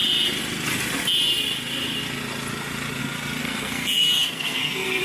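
Street traffic: vehicle engines running, with three short high-pitched horn beeps, the loudest about four seconds in.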